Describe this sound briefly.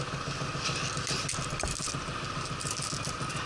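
Small rustles and clicks of hands handling and unhooking a small fish on a line.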